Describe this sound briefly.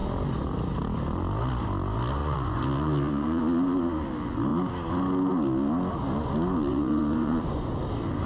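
Motocross bike's single-cylinder engine heard from onboard, revving up and dropping back again and again as the throttle is opened and closed around the track.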